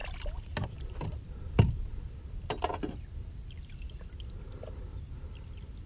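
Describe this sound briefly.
Handling sounds as a freshly shot snakehead and the bowfishing arrow through it are worked against a fibreglass boat's gunwale: sharp knocks.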